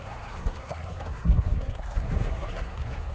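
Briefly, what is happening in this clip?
Shallow river current flowing and rippling close to the microphone.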